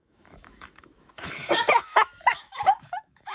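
Young children laughing and shrieking in short bursts, mixed with knocks and rustles of the phone being jostled, starting about a second in.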